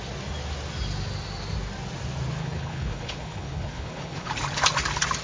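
Light rain pattering on pond water as a steady hiss. About four seconds in comes a burst of splashing: a fish has taken the float bait and is struck, thrashing at the surface.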